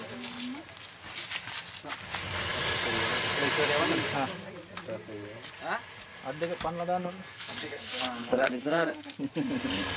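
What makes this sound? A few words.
crocodile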